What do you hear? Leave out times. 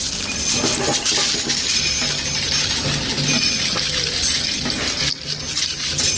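Continuous metallic jingling and rattling of hand-shaken percussion, like jingles and shakers, keeping time for a dance, with a low steady tone underneath.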